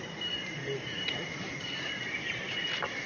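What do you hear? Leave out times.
Insects calling steadily in the surrounding forest, a continuous high two-toned drone, with a few faint clicks.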